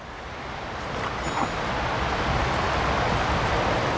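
Street traffic on a wet road: a steady tyre hiss that grows louder over about three seconds and then holds.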